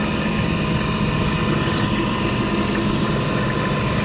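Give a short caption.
1998 Shoptask XMTC Gold lathe-mill combo's milling spindle running steadily while drilling the tapping-drill holes in a small bronze casting: a steady hum with several steady whining tones.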